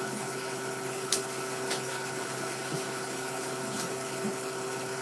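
Home haemodialysis machine running with a steady hum of several held tones, and a few faint clicks now and then.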